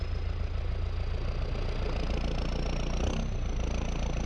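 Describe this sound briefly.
Small DC electric motor of a homemade toy tractor running steadily while it drives along towing a tanker.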